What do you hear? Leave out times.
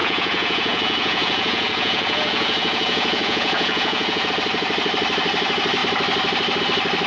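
Belt-driven sawmill running steadily, its drive and saw making a loud, unchanging mechanical drone.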